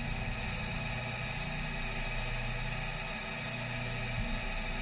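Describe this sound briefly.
CNC milling machine spindle and end mill cutting aluminium plate under flood coolant in an adaptive clearing pass: a steady whine made of several fixed tones.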